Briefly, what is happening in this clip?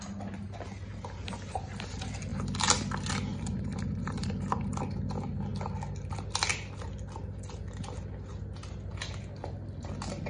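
English springer spaniel crunching and chewing a raw chicken wing, its bones cracking in a steady run of wet, irregular crunches.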